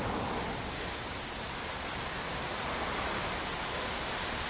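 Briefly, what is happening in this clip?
Road traffic on the Rainbow Bridge: a steady rumble and hiss.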